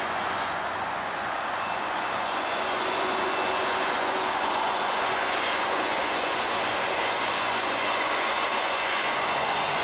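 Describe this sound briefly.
Jet airliner engines running: a loud, steady noise with a high fan whine and lower steady tones.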